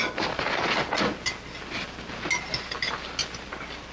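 Plates and cutlery clinking at a breakfast table: a plate set down on the table at the start, then a scattering of light knife-and-fork clinks against china.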